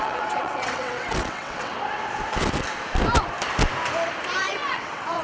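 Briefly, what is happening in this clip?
Ice hockey game sound: sharp cracks of sticks and the puck, with knocks against the boards scattered throughout, over echoing shouts from players and spectators.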